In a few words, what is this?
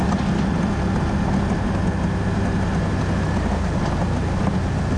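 ATV engine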